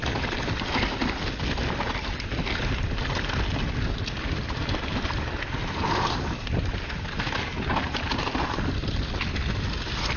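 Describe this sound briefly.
Wind rumbling on the microphone over the crunch and rattle of mountain bike tyres rolling fast over a loose, rocky trail, steady and loud throughout.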